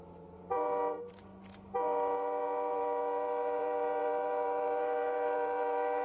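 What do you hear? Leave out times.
Diesel locomotive's air horn sounding for a grade crossing.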